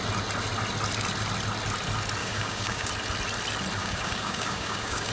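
Natural spring water trickling steadily, with a faint low hum underneath.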